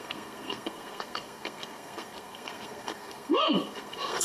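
A person chewing crisp canned kimchi cabbage: faint clicks and small crunches, a short hummed "mm" about three seconds in, then louder crunchy chewing near the end.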